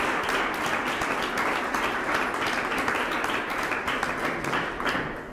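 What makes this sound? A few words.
applause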